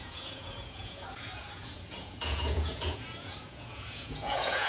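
A metal spoon stirring and scraping in a stainless steel cooking pot of seasoning, loud and rattling from about four seconds in. A single knock against the pot comes about halfway through. Faint bird chirps can be heard before it.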